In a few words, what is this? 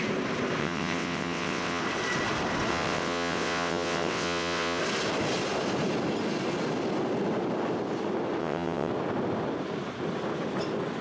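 jet airliner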